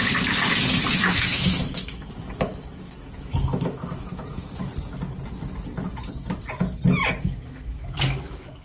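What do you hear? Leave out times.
Water spraying hard out of an open Moen shower valve body with its cartridge removed, as a service stop is opened with a screwdriver.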